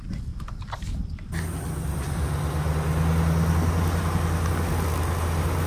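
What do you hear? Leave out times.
American bison drinking from a plastic stock-water tank.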